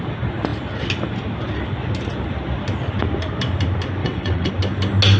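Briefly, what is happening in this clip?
A glass bowl and a stainless-steel mesh sieve clinking and knocking together as cocoa powder is tipped into the sieve and worked. There is a run of faint light ticks.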